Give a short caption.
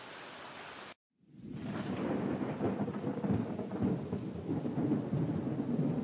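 Heavy rain falling: a steady, even hiss with scattered drop ticks.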